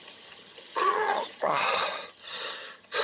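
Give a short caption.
A person breathing hard in a few heavy, gasping breaths.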